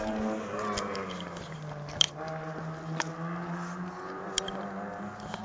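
Engine of a vehicle on a mountain road far below, running with a steady drone. Its pitch sags after a second or so and climbs again near the end as it labours uphill. A few sharp clicks cut through, the loudest about two seconds in.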